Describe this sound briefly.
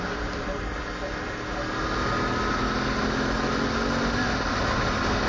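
2010 Yamaha R1's crossplane inline-four engine under way at road speed, mixed with wind and tyre rush.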